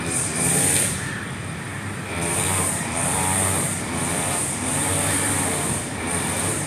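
Husqvarna 542RBS backpack brush cutter's two-stroke engine running at high revs while its 2.2 mm round nylon line whirs through short grass. The engine pitch and the line's hiss swell and dip about once a second.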